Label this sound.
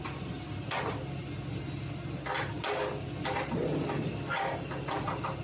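metal tapping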